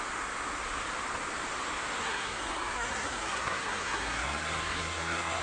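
Steady jet engine noise of an airliner on approach, slowly growing louder, with a low hum joining about three and a half seconds in.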